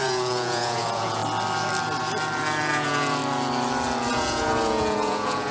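Propeller engine of a large radio-controlled model warplane droning on a low pass, its pitch falling steadily as it flies by overhead. A second model's engine is fainter underneath.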